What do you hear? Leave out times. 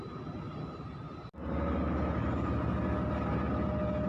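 Diesel engines of heavy port container-handling machinery running, a reach stacker moving across the yard.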